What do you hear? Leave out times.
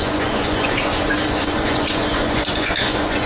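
Custard mix poured in a thin stream through a fine mesh sieve into a shallow ceramic ramekin: a faint liquid trickle with scattered small drips and ticks.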